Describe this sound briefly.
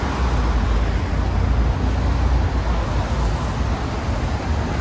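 Steady road traffic on a wide city road.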